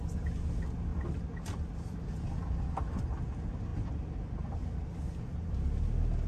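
A car's engine and tyre noise heard from inside the cabin while it drives slowly: a steady low rumble.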